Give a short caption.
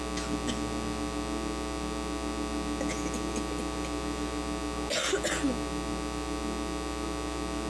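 Steady electrical hum.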